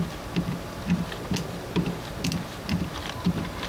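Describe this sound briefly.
3D-printed peristaltic pump running quietly, squeezing surgical tubing as its rollers turn.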